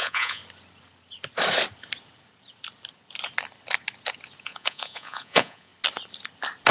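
Small plastic toy figure tapped and scraped along stone paving, making a series of irregular sharp clicks, with two louder scuffs close to the microphone, one about two seconds in and one near the end.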